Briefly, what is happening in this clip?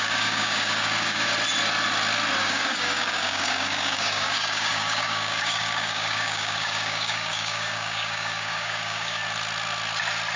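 CASE IH JX 55T tractor's 55 hp diesel engine running steadily under load while pulling a tine cultivator through field soil. The engine note shifts abruptly a few times.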